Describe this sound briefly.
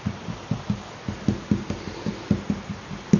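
Hands patting and pressing soft dough flat against a countertop.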